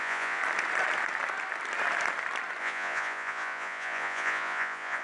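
Large audience applauding steadily in a big hall, many hands clapping at once.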